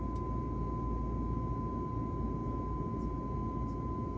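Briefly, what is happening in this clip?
Cabin noise inside an Airbus A321neo climbing after takeoff, its CFM LEAP-1A turbofans at climb power: a steady deep rumble with a constant high whine over it.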